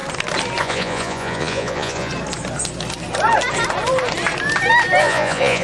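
Indistinct voices of an outdoor crowd chattering. The last scattered claps of applause fade in the first seconds, and the voices grow louder from about halfway through.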